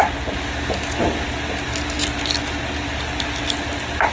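Snow crab leg shells cracking under the fingers: two sharp snaps about four seconds apart, with faint handling sounds between.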